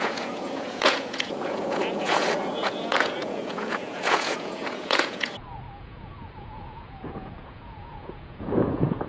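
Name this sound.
softball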